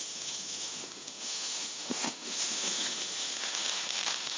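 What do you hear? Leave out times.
Grass and undergrowth rustling and swishing as someone moves through it and parts it by hand, with scattered small snaps and crackles.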